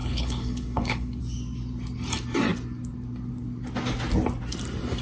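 Kitchen knife slicing raw chicken breast on a cutting board: a few scattered knocks of the blade against the board, the loudest a little past two seconds in, over a steady low hum.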